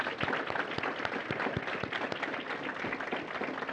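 Audience applauding, with one person's hand claps close by standing out at about four a second for the first two and a half seconds before the clapping of the crowd carries on alone.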